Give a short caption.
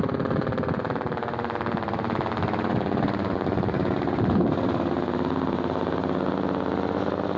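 Robinson R44 Raven II helicopter flying overhead.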